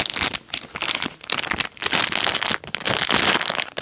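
Clear plastic packaging bag crinkling in irregular rustling bursts as a foam squishy toy is squeezed through it.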